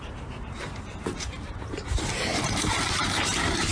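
A small dog's claws scraping and scrabbling on a metal ladder as it climbs, starting about two seconds in and growing louder, after a faint click.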